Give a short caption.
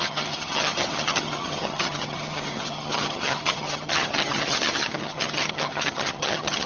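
Compact excavator engine running under load as its arm tears into a house.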